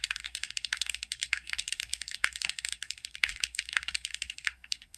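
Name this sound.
mechanical keyboard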